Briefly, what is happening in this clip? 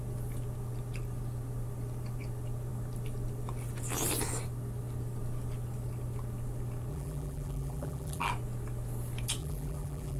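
Close-up biting and chewing of juicy slices of orange-fleshed melon.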